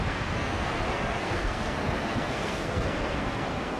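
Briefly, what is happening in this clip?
Ocean surf breaking and washing over a rock shelf, a steady rushing wash with wind buffeting the microphone.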